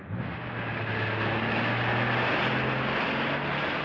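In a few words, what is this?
car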